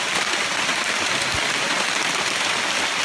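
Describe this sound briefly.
Rain falling on rainforest foliage and leaf litter: a steady hiss scattered with small drip ticks.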